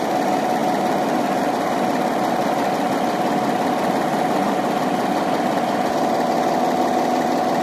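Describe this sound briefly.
Klintsy truck crane's engine running steadily while the boom hoists a steel cage, with a steady whine over the engine note.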